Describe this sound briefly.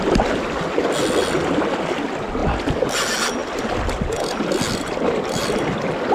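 Spinning fishing reel whirring and clicking in repeated short bursts while a hooked fish is played, over the steady rush of a shallow river.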